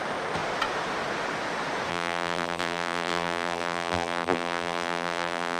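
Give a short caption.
Sharp clicks and knocks of rooftop-tent and ladder hardware being handled while campers set up tents on their trucks, over a steady rushing noise.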